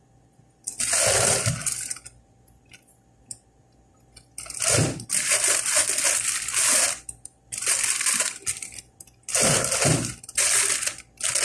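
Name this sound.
plastic bag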